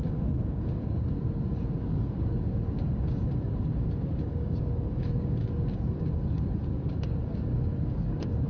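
Steady cabin noise inside an Airbus A321 on final approach: engine and airflow rumble, with a faint steady tone above it and scattered light clicks.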